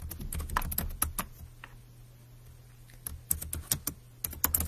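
Typing on a computer keyboard: quick runs of key clicks, a pause in the middle, then more bursts of typing near the end.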